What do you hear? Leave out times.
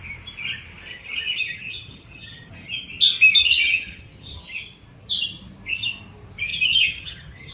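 Two caged red-whiskered bulbuls singing against each other, trading quick, bright, chattering phrases with hardly a break.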